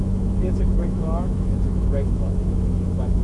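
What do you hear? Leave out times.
Toyota Supra A90's turbocharged 3.0-litre inline-six running at low revs as the car rolls slowly, heard from inside the cabin.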